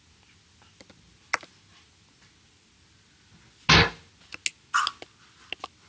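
Scattered short clicks of a computer keyboard and mouse as a web form is filled in, with one louder dull thump about three and a half seconds in.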